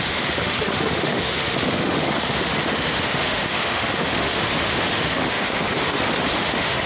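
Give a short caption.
Helicopter in flight.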